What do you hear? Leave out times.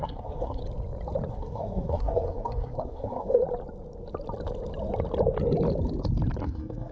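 Muffled underwater water noise: gurgling and sloshing around a camera held below the surface, with a constant low rumble and scattered knocks.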